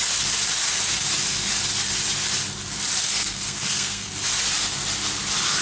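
A thin black plastic bag crinkling and rustling in irregular crackly bursts as it is twisted and tucked tight around the head as a makeshift plastic cap.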